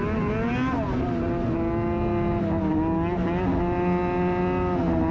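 Arctic Cat M8000 snowmobile's C-TEC2 800 two-stroke twin, breathing through an aftermarket NPP exhaust, running under way on the throttle. Its pitch climbs about half a second in, holds steady, then dips slightly and climbs again near the end.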